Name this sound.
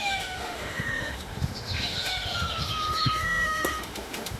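cat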